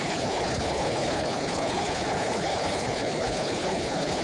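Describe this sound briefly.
Steady rain falling on a paved street, puddles and foliage, an even wash of noise with no breaks.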